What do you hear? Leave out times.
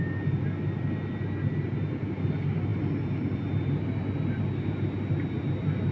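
Steady low drone of a turboprop airliner's engines and propellers heard inside the cabin.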